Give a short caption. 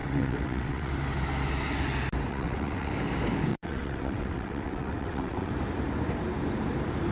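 Diesel trucks and other street traffic passing close by: engine drone and tyre noise.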